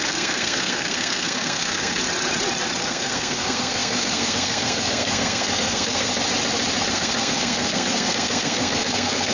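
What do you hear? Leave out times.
Pedal-powered grain threshing machine running: the spinning threshing drum and its bicycle-style drive give a steady, fast mechanical rattle and whir as wheat is fed through.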